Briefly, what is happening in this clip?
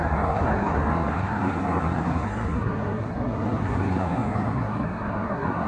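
Road traffic noise.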